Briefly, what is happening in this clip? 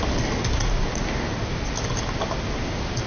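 Computer keyboard typing: faint, irregular keystrokes.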